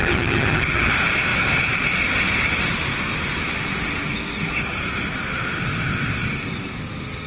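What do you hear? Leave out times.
Jet ski engine running at high speed, a steady drone over the rush of wind and water.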